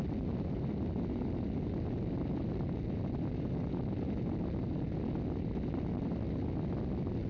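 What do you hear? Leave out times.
Steady rush of wind and engine drone from a small plane in flight, picked up by an action camera taped to the outside of its belly. The noise is loud and low.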